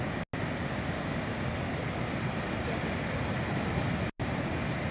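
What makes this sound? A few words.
waterfall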